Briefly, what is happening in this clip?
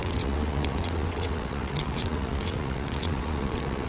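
An engine drones steadily and slowly fades away. Over it come small irregular clicks as a small spinning reel is unscrewed and taken apart by hand.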